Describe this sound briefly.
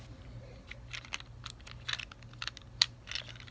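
Hard plastic parts of a Transformers Sideswipe action figure being handled and transformed from car to robot: irregular sharp clicks and clacks as panels and joints are moved and snapped into place.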